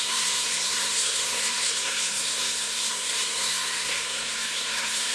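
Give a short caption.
Beef strips and chopped onion sizzling in oil in a stainless steel pot over medium heat as they brown, a steady hiss. Scattered clicks of the stirring utensil knock against the pot.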